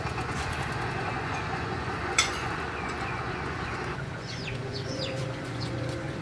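Chickens clucking over a steady low background hum, with one sharp click about two seconds in.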